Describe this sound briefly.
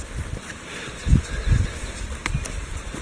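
Running footsteps on wet meadow grass: irregular dull thuds, with a few light clicks.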